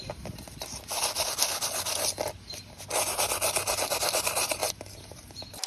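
Wire brush scrubbing rust and grime off a brake pad clip from a caliper bracket, in runs of quick scratching strokes broken by short pauses. It stops abruptly near the end.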